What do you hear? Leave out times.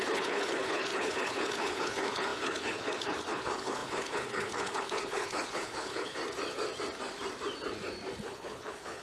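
G-scale model steam locomotive chuffing in a steady rapid rhythm as it runs past with its freight cars.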